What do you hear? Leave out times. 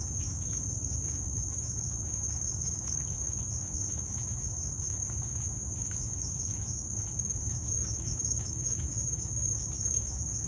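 Crickets trilling in a steady, high-pitched night chorus, with a low rumble underneath.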